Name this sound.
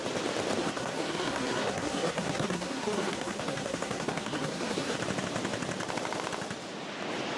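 machine gun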